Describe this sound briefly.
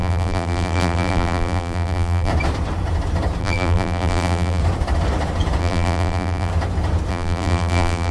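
Truck engine rumbling low and steady, heard from inside the cab as the truck idles and rolls slowly, with creaks and small rattles from the cab throughout.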